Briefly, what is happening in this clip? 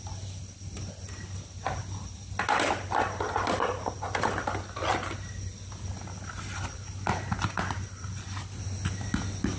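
Hands handling small hard-plastic toys: scattered clicks, taps and light scraping as plastic pieces are picked up, turned over and set down on a tabletop, in several clusters. A faint steady hum runs underneath.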